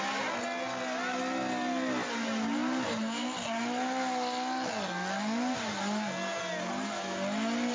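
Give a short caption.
Rally car engine revving hard, its note rising and falling over and over with throttle and gear changes, with tyres squealing.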